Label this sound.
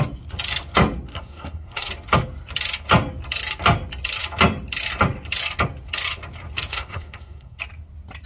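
ratchet wrench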